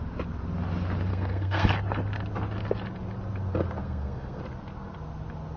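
Disposable work gloves being changed: rustling and light handling clicks, with a sharp snap about one and a half seconds in, over a steady low hum.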